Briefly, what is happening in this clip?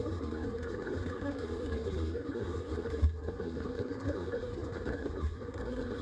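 Steady, loud rush of wind on the microphone of a camera riding along on a racing bicycle, with road and tyre noise underneath.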